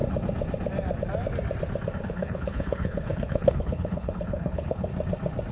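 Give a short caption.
Fishing boat's engine idling steadily, with a fast, even pulse.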